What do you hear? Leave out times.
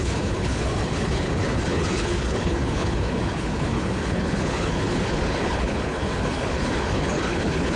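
Freight train's open-top gondola cars rolling past: a steady, loud rumble of steel wheels on rail with rhythmic clickety-clack over the rail joints and a faint high wheel squeal.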